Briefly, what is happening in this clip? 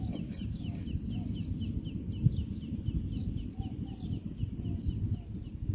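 Caged male watercock calling.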